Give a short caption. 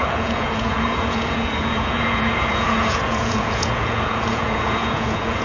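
Distant Union Pacific diesel locomotives, five units, working hard to hold a heavy work train back on a steep grade: a steady low drone with an even hum.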